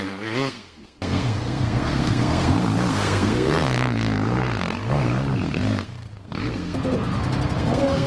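Enduro motorcycle engines revving hard, their pitch rising and falling over and over with the throttle and gear changes. The sound drops away abruptly twice, about a second in and again about six seconds in, before the engines come back.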